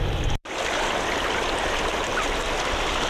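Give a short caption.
Shallow seawater lapping and trickling among shore rocks, an even, steady wash.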